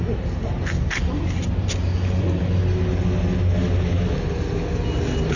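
Steady low rumble of a running motor vehicle, with a few light clicks over it.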